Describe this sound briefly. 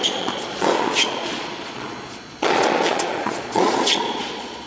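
Tennis rally.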